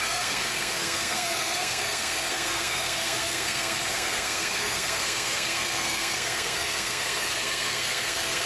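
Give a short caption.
Band sawmill running steadily as its blade cuts a large teak beam fed on the carriage.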